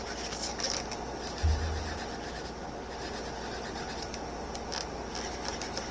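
Marker drawing eyes on an inflated latex balloon: faint scratching strokes over a steady hiss, with a brief low thump about one and a half seconds in.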